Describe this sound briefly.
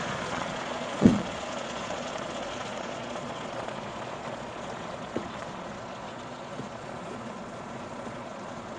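Marinade sauce poured into a hot wok of chicken and potatoes for adobo: a burst of sizzling as it hits the pan, settling into a steady simmering hiss that slowly fades.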